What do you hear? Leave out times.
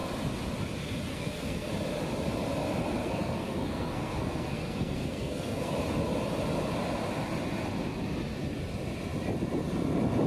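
Rough sea surf under a storm warning: waves breaking and washing up the sand in foam, in steady swells, with wind buffeting the microphone.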